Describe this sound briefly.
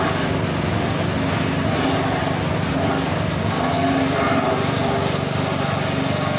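Small engine driving a forage chopper at a steady speed while cassava stems are fed in: an even engine drone with the noisy rattle of the blades chopping the stalks.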